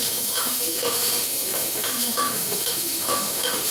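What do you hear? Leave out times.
Sliced onions sizzling in hot oil and ghee in an aluminium pot, with a steel spoon scraping and clinking against the pot as they are stirred.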